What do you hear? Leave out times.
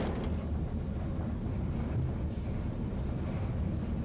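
Eizan Cable Line funicular car running along its track: a steady low rumble.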